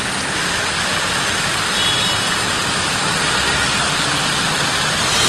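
Steady rushing noise with a low rumble and no clear tones, growing slightly louder toward the end.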